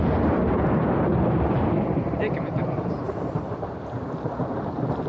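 A loud thunderclap that rolls on as a long low rumble, slowly fading for about six seconds before it cuts off suddenly.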